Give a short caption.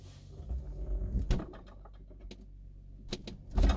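Knocks and clicks of a phone being handled and set in place on a fridge shelf: one sharp knock, a few lighter clicks and a bumping rustle, over a steady low hum.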